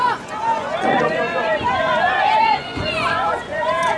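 Several high voices shouting and calling out over one another at a soccer game, spectators and players yelling as play surges toward goal. The shouting swells about a second in and stays loud for a couple of seconds.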